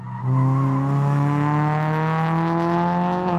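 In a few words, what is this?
vehicle engine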